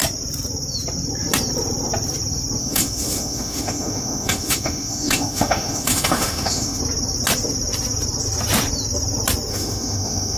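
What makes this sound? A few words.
chopping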